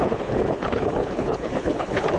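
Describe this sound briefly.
Wind buffeting the microphone of a moving car, a loud, gusty rush over the car's road noise.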